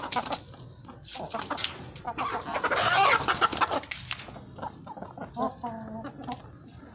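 Chickens clucking and calling, with the loudest, harsh call about two and a half seconds in and a quick run of clucks around six seconds.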